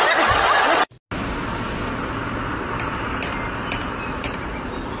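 Steady outdoor street noise with four sharp knocks about half a second apart, as a cat leaps at a front door and its handle. Before that comes a short stretch of loud, muffled noise, cut off by a brief dropout.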